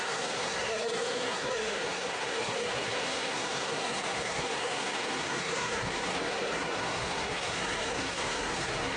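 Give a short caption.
Steady whir of the cooling fans on GPU mining rigs running, with a few steady tones running through the noise.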